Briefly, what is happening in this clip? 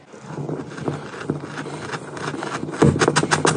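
A hand screwdriver drives screws through a black plastic billiard-cue wall rack: runs of quick clicking and scraping as the screws turn, with a few sharp knocks of the rack and tools being handled.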